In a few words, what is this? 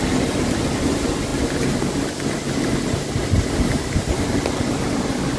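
car engine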